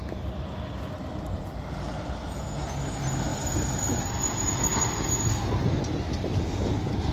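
Diesel dump truck with a pup trailer driving past, its engine and tyre rumble growing louder as it comes close, with a thin high whine for about three seconds as it approaches.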